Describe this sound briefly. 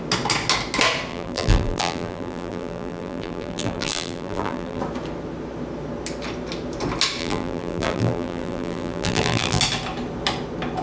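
Metal-on-metal clicks and clatter as parts of a Nemesis Arms ANSR bolt-action rifle are handled and fitted together by hand, with the bolt worked at the action. Scattered sharp clicks with several runs of quick rattling clicks.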